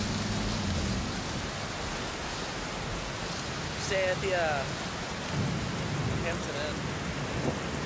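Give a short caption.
Steady rain hiss.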